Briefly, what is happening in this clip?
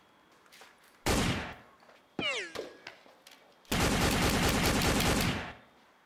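Dubbed movie gunfire effects.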